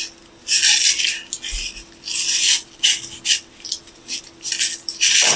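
An Alaskan malamute crunching and chewing pieces of apple, a faint run of irregular crunches. Near the end comes one short, louder sound that falls quickly in pitch.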